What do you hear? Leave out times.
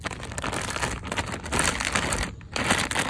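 Clear plastic packaging bag crinkling and rustling as it is handled and pulled open around a plastic toy shotgun, in irregular spells with brief pauses.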